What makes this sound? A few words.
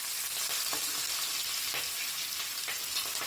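frying food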